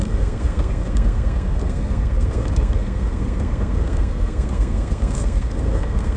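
Car driving over a rough dirt track, heard from inside the cabin: a steady low rumble of engine and tyres, with faint light clicks and rattles.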